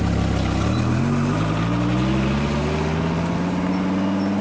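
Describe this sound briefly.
A few sharp clicks.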